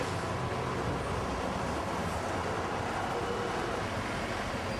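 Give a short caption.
City road traffic in a concrete underpass: articulated buses and motor scooters passing, a steady noise of engines and tyres.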